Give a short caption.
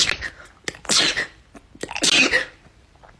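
A woman sneezing in a rapid fit.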